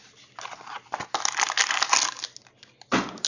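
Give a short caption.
Packaging of an Ultimate Collection hockey card box crinkling and tearing as the box and its pack are opened by hand.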